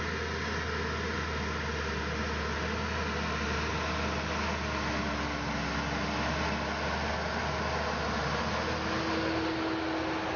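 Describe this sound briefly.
Fendt 720 Vario tractor's engine running under load as it pulls a Maschio Attila subsoiler through the field.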